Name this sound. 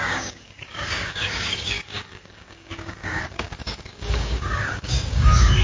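bird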